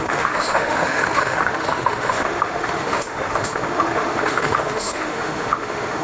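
Chicken pieces deep-frying in hot oil: a steady sizzle with constant small pops and crackles.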